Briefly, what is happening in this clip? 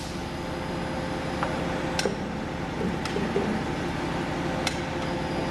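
Rotor aluminium die casting machine running.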